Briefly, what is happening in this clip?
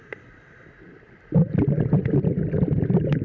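Scuba diver breathing through a regulator underwater.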